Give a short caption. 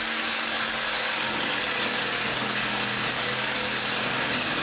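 Corded electric jigsaw sawing through a kitchen worktop, a steady loud motor whine with blade chatter.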